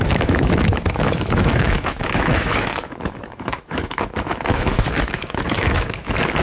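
Clear plastic bag holding a new cable kit crinkling and crackling loudly as it is handled and pulled open by hand, with a brief lull about three and a half seconds in.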